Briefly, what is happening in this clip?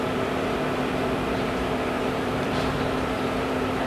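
Steady mechanical hum with a constant low tone and a hiss, like a fan or air-conditioning unit running.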